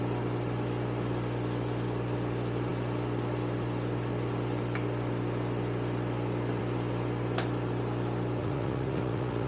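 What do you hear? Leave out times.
Steady electric machine hum with an even whir, with a few faint clicks from a hand screwdriver turning small carburetor screws.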